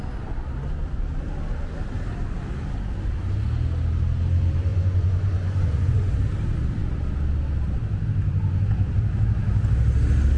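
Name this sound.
traffic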